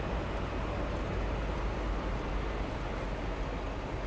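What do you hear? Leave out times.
Road and engine rumble of a car being driven, heard from inside the cabin.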